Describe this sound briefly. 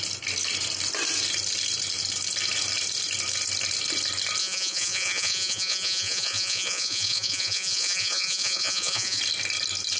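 Cooking oil heating in an aluminium pressure cooker, sizzling with a steady, fine crackle.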